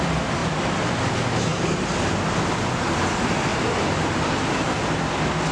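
Steady city street traffic noise: a continuous wash of passing cars with a low engine rumble underneath.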